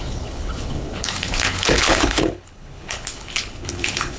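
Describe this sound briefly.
Crinkly plastic wrapper being rustled and crumpled in the hands as a packaged rice cake is unwrapped.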